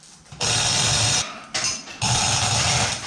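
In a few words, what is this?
chain hoist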